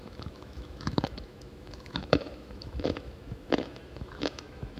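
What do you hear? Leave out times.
Dry lumps of multani mitti (fuller's earth clay) being bitten and chewed close to the microphone: irregular sharp crunches and snaps.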